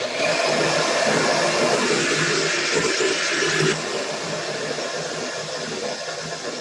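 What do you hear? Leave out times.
Electric hand mixer running steadily, its beaters whipping heavy cream in a glass bowl.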